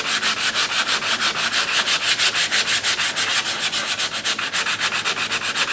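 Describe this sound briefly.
Sandpaper (80 grit) rubbed by hand over dried body filler on a Vespa 50's primed steel legshield.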